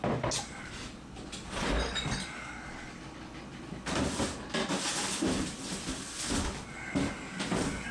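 A ceramic coffee mug is set down on a kitchen counter with a sharp clack. Then a refrigerator door is opened and things inside are shifted about, giving a run of knocks, clunks and rustles.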